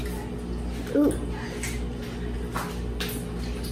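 Low steady room hum with a few faint clicks of a metal fork against a plate as chocolate cake is cut, and a short hummed vocal sound from a young girl about a second in.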